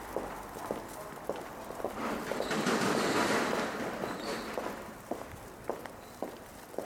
a woman walks through a narrow street at the time of shops closure: doors are locking and rolling shutters closing with their noisy crack
2 November, ~19:00